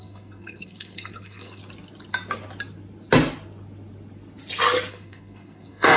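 Water poured from a small metal measuring cup into a blender jar of pomegranate pulp, with a sharp knock about halfway and two louder clatters of kitchenware near the end.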